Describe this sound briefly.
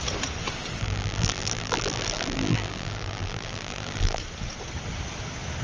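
Hooked striped bass splashing at the surface as it is landed.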